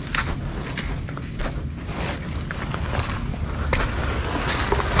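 Insects buzzing in a steady high-pitched drone, with irregular footsteps and scuffs as someone walks.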